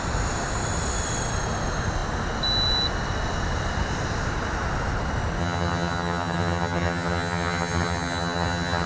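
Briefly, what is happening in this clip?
Electric coaxial RC helicopter (eSky Big Lama) in flight: a high motor-and-gear whine that rises and falls in pitch now and then over a steady rushing rotor noise.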